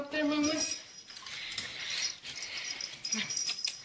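A small dog whining: a high, drawn-out whimper in two connected cries during the first second, then fainter scuffling noise with a few clicks near the end.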